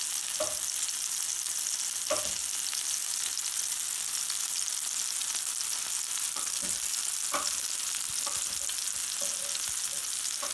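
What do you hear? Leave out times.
Small lamb and feta meatballs frying in hot chili-infused rapeseed oil in a pan.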